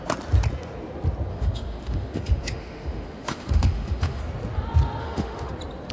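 Badminton singles rally: sharp cracks of the shuttlecock off the rackets, among them a smash, with shoes squeaking on the court mat and the thuds of lunging footwork.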